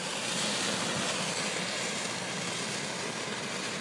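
Ground fountain firework spraying sparks: a steady hiss that eases slightly toward the end.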